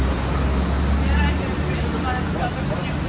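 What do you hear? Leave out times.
Road traffic on a city street.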